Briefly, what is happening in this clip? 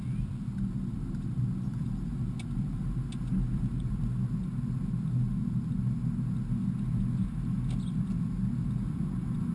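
Engine and road noise of a BMW E46 heard from inside the cabin while driving at town speed: a steady low rumble.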